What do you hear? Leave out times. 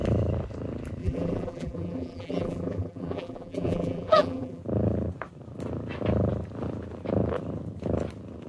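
Kittens purring close by, a low continuous purr that swells and fades in a steady rhythm with each breath.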